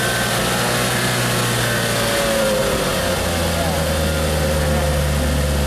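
A Lotus's four-cylinder engine, held at raised revs after a blip, then settling back to a steady idle about two to three seconds in.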